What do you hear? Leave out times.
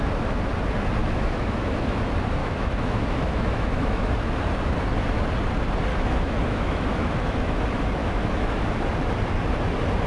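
Steady roar of a large waterfall in flood, heavy in the low end, with no change in its rush.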